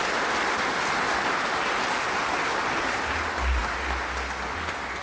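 A crowd applauding steadily, with a brief low thump about three seconds in; the clapping fades near the end.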